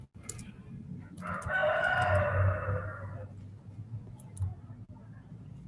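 A single drawn-out animal call about two seconds long in the background, starting about a second in. A few computer clicks sound around it.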